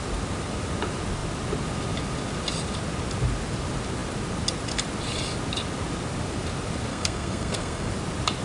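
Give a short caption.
Scattered light clicks and taps from hands handling a USB microphone and a steel tape measure, about a dozen in all.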